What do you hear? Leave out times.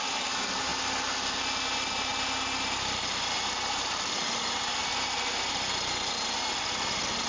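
Electric motors and spinning rotor blades of an Esky Honey Bee CP2 collective-pitch RC helicopter, a steady high whine.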